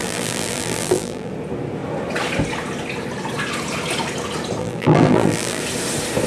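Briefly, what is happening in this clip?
Kitchen tap running water into a pot, shut off and turned back on a few times, with scattered knocks and clanks of pots and dishes.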